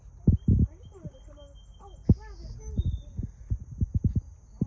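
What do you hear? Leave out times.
Wordless children's voices and low handling thumps as rocks are turned over in shallow river water.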